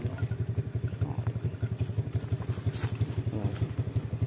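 Small engine running at a steady speed, with an even, rapid pulsing beat.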